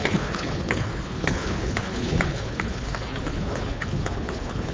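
Table tennis ball bouncing to rest on a hard surface: a run of sharp light ticks that come faster and faster as the bounces shorten.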